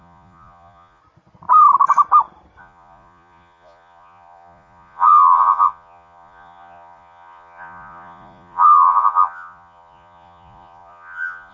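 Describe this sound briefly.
Zebra dove (perkutut) cooing.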